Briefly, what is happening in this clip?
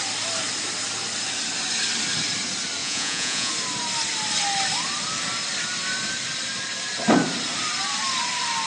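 Several sirens wailing at once, each pitch sliding slowly down and sweeping quickly back up, over a steady rushing hiss.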